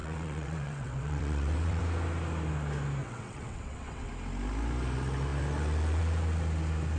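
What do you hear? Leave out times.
Caterpillar D6R XL bulldozer's diesel engine working under load as the blade pushes soil, its pitch rising and falling.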